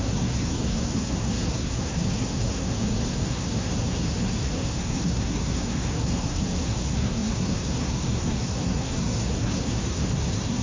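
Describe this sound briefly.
Mountain stream rushing and cascading over rocks.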